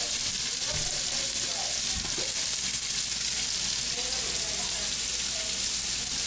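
Brussels sprouts, turnips and bacon searing in hot bacon fat in a stainless steel skillet: a steady sizzle.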